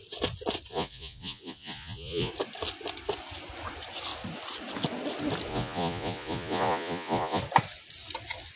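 Knife blade scraping the scales off a whole fish, a quick, uneven run of short crisp scrapes and clicks.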